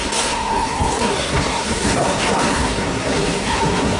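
Wheeled suitcases rolling along a jet bridge floor: a steady rumble with a few sharp clacks, over a steady high hum.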